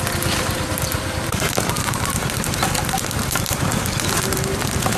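Small fire of dry sticks crackling, with sharp, irregular pops that start about one and a half seconds in.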